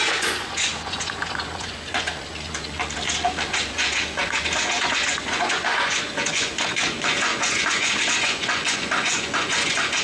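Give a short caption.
Hand tools at work on an aircraft instrument panel on a workbench.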